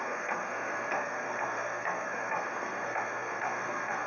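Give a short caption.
3.5-inch 1.44 MB floppy disk drive writing about 1.4 MB of files.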